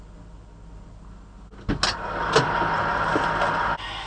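Semi-truck cab with a low steady idle hum. About two seconds in come a few sharp clicks and knocks of the cab door being opened as someone climbs in, and then a louder steady noise with a faint high tone that cuts off at the end.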